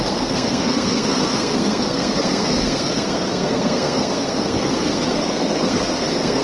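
Heavy rain falling steadily, a dense even hiss, with irregular low rumbles underneath.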